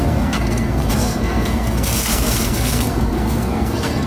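Fabric rustling in a few soft swishes as a dark clothing item is handled and held up, over a steady low background hum.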